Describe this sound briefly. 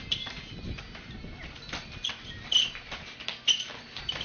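Small white dog barking and yapping over and over at two men boxing, with sharp smacks of boxing-glove punches in between.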